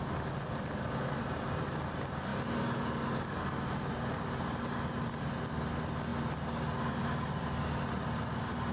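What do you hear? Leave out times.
Cessna 180's six-cylinder Continental O-470 engine and propeller running at cruise power, a loud, steady drone heard inside the cabin, mixed with airflow noise.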